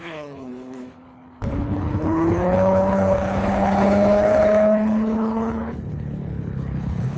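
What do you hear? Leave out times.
Sports car engines revving hard as several cars pull away one after another. Each engine's pitch sweeps upward and falls back at the gear changes, with abrupt cuts from one car to the next.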